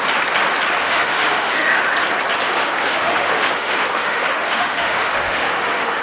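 Audience applauding steadily: dense, continuous clapping from many hands.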